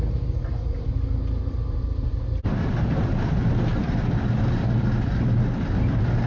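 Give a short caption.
Steady mechanical hum of dairy barn milking equipment.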